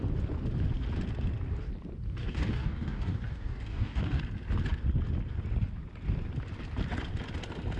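Wind buffeting the microphone while a mountain bike rolls fast down a leaf-covered dirt trail, with the tyres running over dry leaves and frequent knocks and rattles as the bike hits bumps.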